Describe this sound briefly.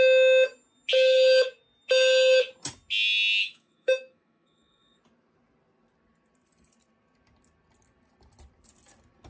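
Fire alarm horns sounding the code-3 temporal pattern: three short blasts, a pause, repeating. The alarm signal that a walk test sets off.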